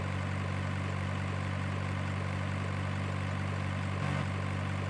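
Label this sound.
truck engine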